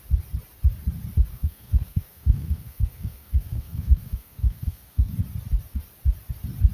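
Rapid heartbeat after jumping jacks, heard as repeated low thumps picked up at the chest.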